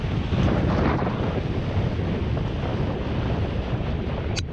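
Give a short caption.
Wind buffeting the microphone of a helmet-mounted GoPro Hero5 Black on a moving mountain bike: a loud, steady low rumble with several swells.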